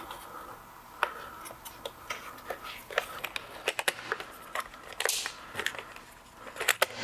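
Hand tools prying at a vinyl window jamb liner: a putty knife and a plastic pry tool scraping, then irregular clicks and knocks of plastic parts as the sash-balance coil is worked loose.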